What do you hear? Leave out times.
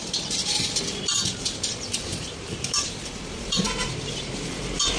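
Sharp metallic clanks and clinks of a steel LPG gas cylinder being gripped and moved about, about four separate knocks with a short ring.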